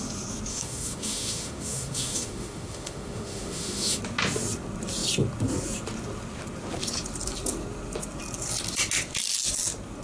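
A vinyl sticker being applied by hand to an aluminium extrusion: scattered rubbing and crinkling of the sticker and its transfer tape under the fingers. Near the end comes a louder, short rasping peel as the transfer tape is pulled off, followed by a few smaller crackles.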